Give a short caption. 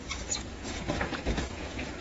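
Black marker tip writing on a laptop processor chip.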